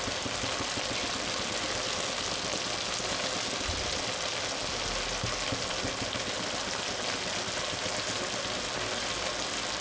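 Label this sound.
frying pan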